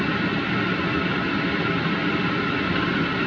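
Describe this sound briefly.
Red cabbage and onion stir-frying in a wok: a steady, even hiss of cooking with no distinct knocks or scrapes.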